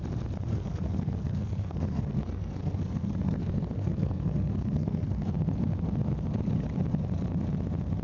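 Single-engine light aircraft's piston engine and propeller heard from inside the cabin, running steadily at low power as the plane rolls along a grass airfield after landing.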